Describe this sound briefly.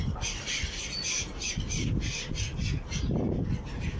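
A flock of gulls calling overhead, with harsh squawks coming again and again and overlapping.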